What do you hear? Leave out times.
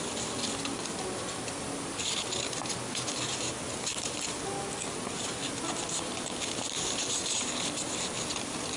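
A sheet of printer paper being squash-folded and creased by hand: irregular rustles, crinkles and small sharp clicks of the paper and fingers, coming in short clusters.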